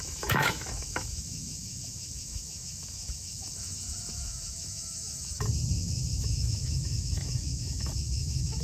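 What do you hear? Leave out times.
Steady, high-pitched chorus of insects, with a few short bird chirps.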